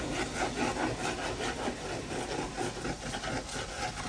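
The tip of a glue bottle rubbing back and forth over paper, spreading a layer of glue in faint, quick repeated scratchy strokes.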